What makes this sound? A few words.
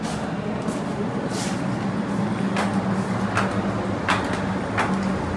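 footsteps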